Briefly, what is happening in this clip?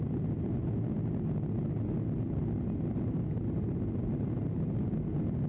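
Boeing 737-800's CFM56-7B engines at takeoff thrust, heard inside the cabin over the wing during the takeoff roll.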